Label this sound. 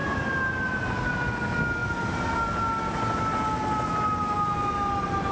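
fire truck siren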